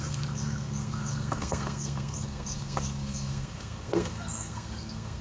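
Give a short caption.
Metal spoon clinking and scraping against a stainless steel bowl while a raw shrimp salad is tossed, in sharp irregular knocks.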